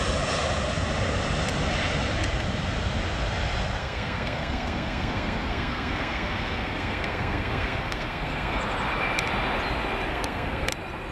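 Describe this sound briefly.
Boeing 737-300's CFM56-3 turbofan engines at takeoff power during the takeoff roll.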